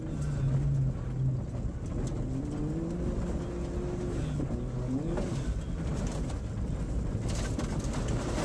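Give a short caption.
In-cabin sound of a VW Golf GTI rally car at full stage pace on gravel. The engine revs rise and fall repeatedly through gear changes, with stretches held at steady revs, over a constant rush of tyre and gravel noise and scattered stone clatter against the car.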